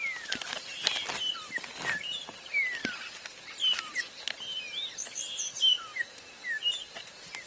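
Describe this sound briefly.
Birds calling throughout: many short, descending whistles and chirps from several birds.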